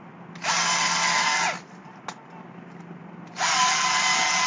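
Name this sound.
hedge trimmer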